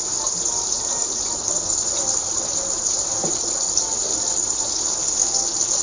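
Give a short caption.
Masala with fresh yogurt sizzling steadily in hot oil in a karahi, an even hiss: the yogurt's water being fried off on high flame.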